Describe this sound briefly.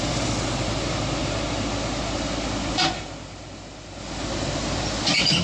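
Komatsu PC200 hydraulic excavator's diesel engine running under load as the machine climbs backwards onto a flatbed trailer, levering itself up with its arm, with a few sharp knocks and clanks.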